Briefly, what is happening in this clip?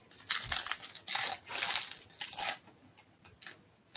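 Foil wrapper of a Topps Holiday baseball card pack being torn open by hand.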